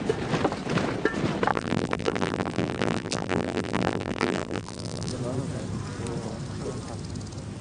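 Marching troops' boots tramping on a dirt road, many overlapping footfalls with indistinct voices. About five seconds in it cuts off sharply to quieter night ambience with a steady high insect buzz, like crickets.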